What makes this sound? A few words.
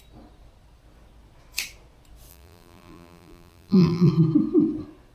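scissors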